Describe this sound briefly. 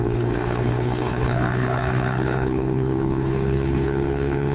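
Suzuki GSX-R150 single-cylinder engine running through a WRX GP5K1 aftermarket full-system exhaust while the bike accelerates on the road.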